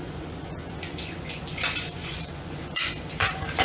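A desk tape dispenser being handled to take off a piece of tape: faint rustles and scrapes, then one sharp snap about three seconds in.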